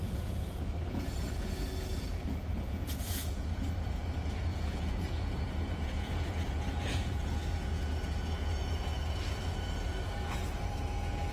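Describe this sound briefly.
Freight train passing close by: covered hopper cars rolling past with a steady low rumble, wheel clatter over rail joints and a few brief high steel-wheel squeals.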